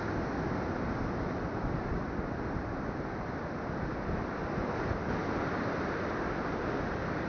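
Steady rush of surf washing up the beach, with wind buffeting the microphone.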